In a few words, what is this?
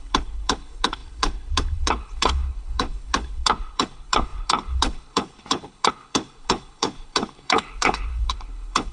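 knife chopping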